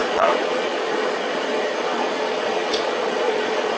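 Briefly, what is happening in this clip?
A single sharp knock as the rear main seal housing is pushed over the crankshaft and seats against the Cummins 5.9 block.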